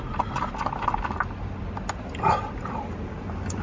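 A stirrer knocking and scraping inside a paper cup of hot chocolate as the drink is mixed, a run of light, irregular clicks.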